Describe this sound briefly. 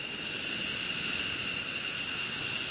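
F-15E Strike Eagle's jet engines running at taxi power: a steady, high-pitched whine made of several tones over a rushing hiss, growing louder as the jet taxis closer.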